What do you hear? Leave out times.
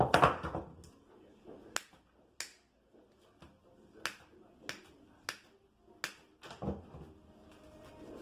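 Rustling and crackling of handled greenery and decorations.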